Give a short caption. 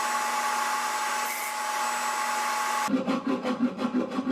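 A table saw running with a steady motor hum and cutting wood.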